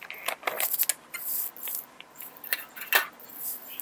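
A person chewing food, with scattered small mouth clicks and short soft crackles.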